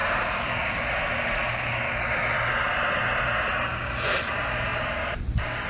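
Steady FM receiver hiss from a Wouxun KG-UV6D handheld radio's speaker, listening on the AO-85 satellite downlink with no clear signal coming through. The hiss cuts out briefly with a low thump about five seconds in.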